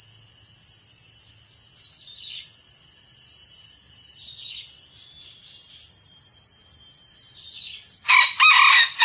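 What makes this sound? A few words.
rooster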